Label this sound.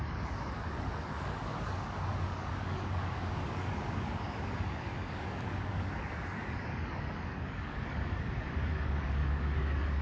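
road traffic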